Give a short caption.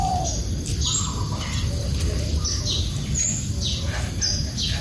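Birds calling.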